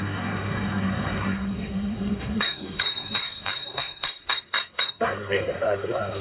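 Stick welding on a steel shaft: a steady electrical hum with crackle. In the middle it is broken for about two and a half seconds by a quick run of sharp metallic taps, about four a second, before the hum and crackle return.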